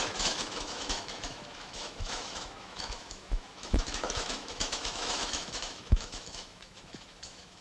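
Footsteps on a hard floor amid light clicking and rattling, with two heavier knocks about four and six seconds in.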